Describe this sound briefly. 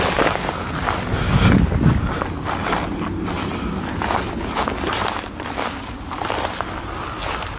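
Footsteps and rustling through tall dry grass and brush, with irregular scuffs and thuds.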